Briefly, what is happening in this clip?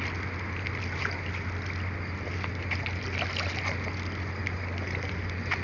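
Shallow creek water running over rocks.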